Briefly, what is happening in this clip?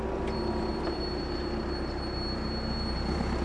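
A car drives over the level crossing and passes close by.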